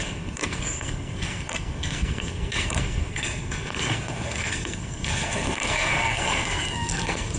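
A rooster crowing once, about six seconds in, over a few scattered sharp clicks.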